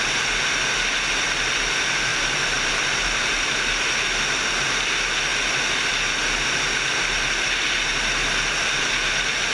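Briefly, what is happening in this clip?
Steady in-flight noise of air rushing past a motorglider's wing-mounted camera, an even hiss with steady high whining tones that do not change.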